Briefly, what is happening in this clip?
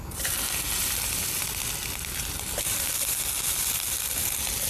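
Sausage slices sizzling and crackling in hot oil in a frying pan on a portable gas-canister burner.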